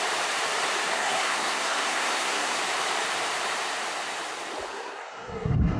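Small Lake Superior waves washing over sand and pebbles at the water's edge, a steady hiss of water. It fades out, and about five seconds in a gust of wind buffets the microphone with a loud, low rumble.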